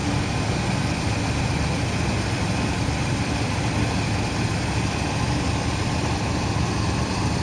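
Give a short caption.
Mid-1970s Cadillac Coupe de Ville's V8 engine idling steadily with a low, even rumble.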